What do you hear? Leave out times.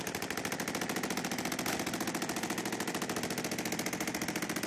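Automatic gunfire in rapid, evenly spaced shots.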